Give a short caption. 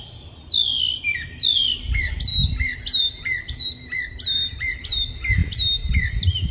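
Northern mockingbird singing.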